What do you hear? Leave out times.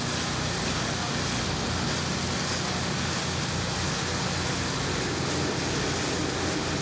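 Fire apparatus diesel engines running steadily and loud at high idle while pumping water to hose lines and an aerial master stream, over a constant hiss.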